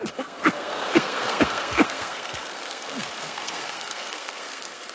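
Studio audience applauding: the clapping swells quickly, with a few short cries in the first two seconds, then slowly dies away.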